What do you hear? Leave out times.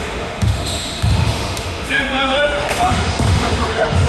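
Basketball being bounced on a hardwood court in a large echoing hall, with repeated thuds and indistinct players' voices.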